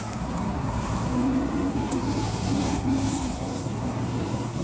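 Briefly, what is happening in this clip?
Steady low rumble of motor vehicles outside.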